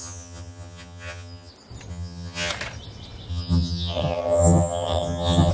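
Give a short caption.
Songbirds chirping in the woods early on.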